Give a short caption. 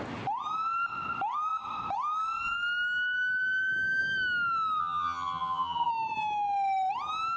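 Siren of a 2022 Rosenbauer RTX electric fire engine, heard over street noise.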